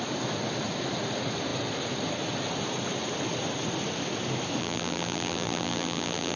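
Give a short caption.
Rain-swollen, muddy river in flood rushing fast and turbulent, a steady loud roar of water.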